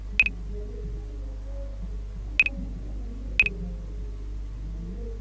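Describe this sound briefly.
A clave-type percussion sample from a reggae drum kit playing on its own in a step-sequencer pattern.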